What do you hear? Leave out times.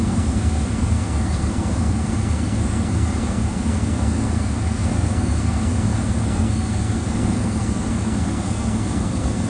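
Boeing 777-300ER's GE90 engines heard from inside the passenger cabin as a steady low drone with a faint whine over it.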